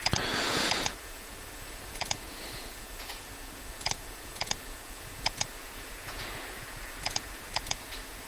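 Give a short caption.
Computer mouse button clicks, about a dozen scattered through, several in quick press-and-release pairs, over a faint steady hiss.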